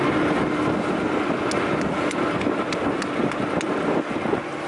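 A small boat's motor running steadily, with wind and water noise on the microphone. Around the middle, a quick run of about seven sharp, high clicks.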